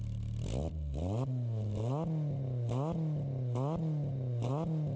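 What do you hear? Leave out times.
Volkswagen Golf Mk2 engine held against an Omex rev limiter.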